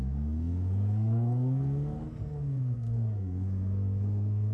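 Honda Civic Si's K24 four-cylinder engine, heard from inside the cabin, revving up steadily for about two and a half seconds as the car pulls away uphill in first gear after the handbrake is dropped. The revs then fall back and hold steady.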